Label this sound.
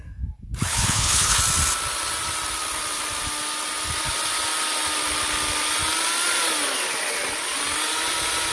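chainsaw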